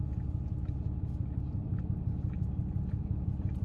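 Steady low rumble and hum of a car's engine idling, heard inside the closed cabin of the parked car, with a few faint clicks.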